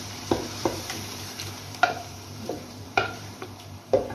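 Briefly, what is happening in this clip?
A metal spoon clinking and scraping against a metal cooking pot as chicken masala is spooned over the layer of boiled rice while a biryani is being layered. The clinks come irregularly, each with a short ring.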